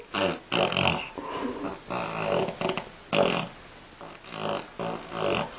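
A baby vocalizing in a string of short, pitched noises with brief pauses between them.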